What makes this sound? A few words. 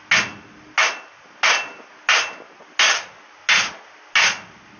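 hammer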